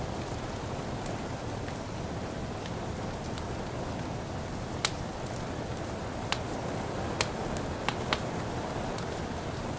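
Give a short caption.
Mixed library ambience: a steady bed of rain and a crackling wood fire, with sharp crackles popping now and then.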